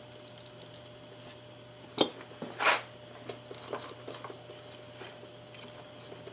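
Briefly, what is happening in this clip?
Small metal clicks and scrapes of pliers working a cotter pin on a steel floor jack.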